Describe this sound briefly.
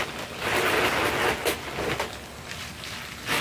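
Rustling and handling noise from a leather handbag being moved about close to the microphone, coming in irregular bursts with a few sharp clicks.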